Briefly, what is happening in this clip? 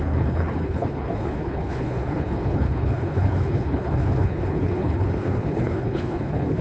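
Tram running on its rails.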